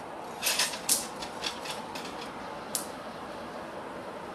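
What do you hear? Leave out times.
Steady rush of a coal forge fire burning hot, with light metallic clinks of steel tongs and rods against the forge rack.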